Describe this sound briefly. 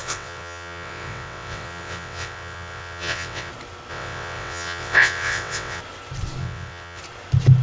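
Packs of trading cards being handled and opened: quiet, scattered crinkles and clicks of wrapper and cards.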